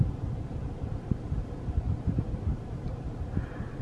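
Low, uneven rumble of background noise inside a car cabin, with irregular soft low thuds.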